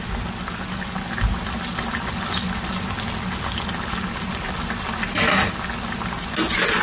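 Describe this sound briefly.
Metal lid clattering onto a frying pan.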